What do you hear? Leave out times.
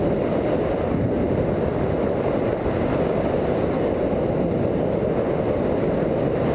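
Wind rushing over a camera microphone as a tandem paraglider flies. It is a steady, dense low rumble with no tone in it.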